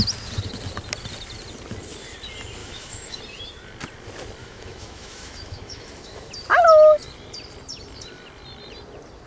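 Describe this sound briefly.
Birds singing and trilling in open countryside.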